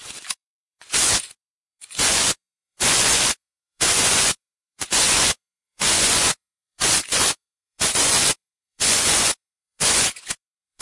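Power drill with a sanding pad sanding the inside of a river birch bowl on the lathe: a hissing grind in short bursts, about one a second, with dead silence between them.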